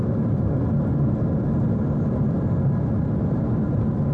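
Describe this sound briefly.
Steady rushing air and engine noise inside a jet aircraft in cruise flight, with a few faint steady tones above the rush.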